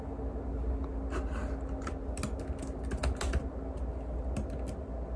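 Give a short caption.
Typing on a compact keyboard with round keycaps: a continuous run of light key clicks over a faint low hum.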